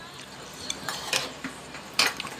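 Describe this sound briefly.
Metal spoons and forks clinking and scraping against plates during a meal: irregular sharp clinks, a few much louder than the rest.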